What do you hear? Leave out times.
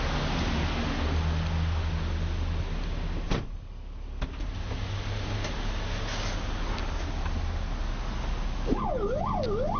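Fire engine on the move.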